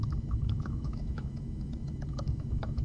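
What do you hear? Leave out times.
Computer keyboard typing.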